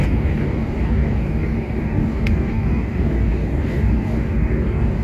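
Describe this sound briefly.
Volvo semi-truck's diesel engine running at a steady pitch, with a constant low rumble of road noise, heard inside the cab while driving.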